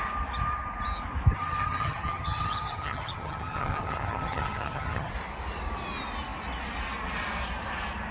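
Distant Jetcentral 90N model jet turbine in flight, a thin steady whine that fades past midway and returns faintly near the end. Wind rumbles on the microphone, with one short bump about one and a half seconds in.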